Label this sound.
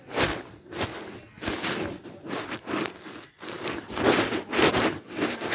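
rustling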